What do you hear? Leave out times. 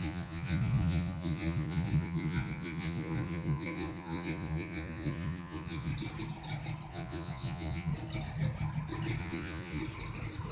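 A 1984 Chevrolet Monte Carlo SS's V8 engine idling steadily, its exhaust beating in an even, fast pulse.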